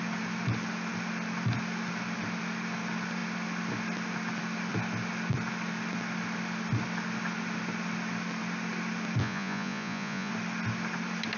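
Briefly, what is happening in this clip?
Steady low hum and hiss from a camera's built-in microphone, broken by a scattering of short, faint clicks and knocks from the camera being handled to switch off its autofocus.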